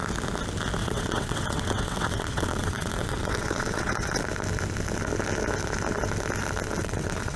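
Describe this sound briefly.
Single-ply wooden candle wick burning, crackling with many small, irregular pops and ticks.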